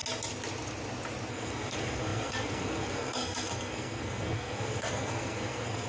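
A metal spoon stirs chunks of pork in a metal cooking pot, with scattered irregular clinks and scrapes against the pot, over a steady sizzle from the pan.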